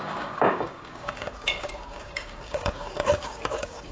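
Kitchen clatter of cutlery and dishes: a spoon stirring and clinking, with scattered light knocks. The sharpest knock comes just over half a second in.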